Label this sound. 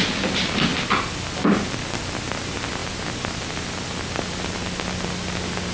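knocks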